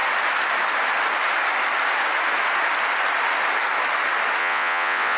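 A large congregation applauding, a dense, steady clapping that holds at an even level throughout.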